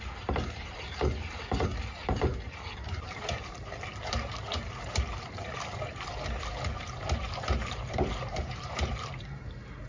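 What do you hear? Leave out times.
A silicone-coated whisk stirring a milky mixture in a pot: liquid sloshing with frequent, irregular clicks and taps of the whisk against the pot, over a low steady hum.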